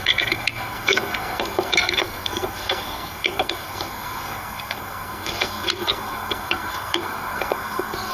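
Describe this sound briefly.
Irregular small metallic clicks and scrapes of screwdrivers working at the snap ring on a snowmobile's starter pinion shaft.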